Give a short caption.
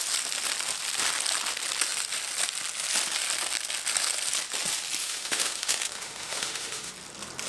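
Food-prep handling noise in a burger kitchen: crinkling and rustling with scattered knocks and clicks, busiest in the first two-thirds.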